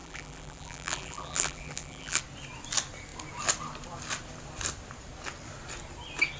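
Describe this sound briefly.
Close-up eating sounds of a person chewing crunchy food.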